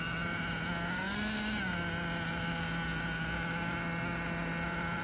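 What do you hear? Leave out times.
Team Magic B8JR 1/8-scale nitro buggy engine revving up and down as the car is driven, with a string of sharp throttle blips.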